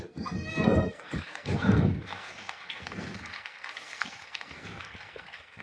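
A high, wavering vocal cry from a performer in the first two seconds, then faint shuffling and light footsteps on the stage.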